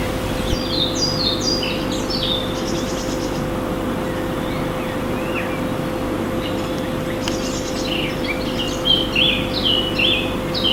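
A songbird singing in two bouts of short, quick high notes, heard faintly over a steady low hum.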